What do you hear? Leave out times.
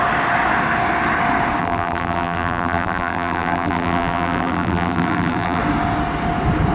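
Road traffic passing along a coastal road.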